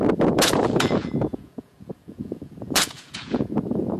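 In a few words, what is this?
rifle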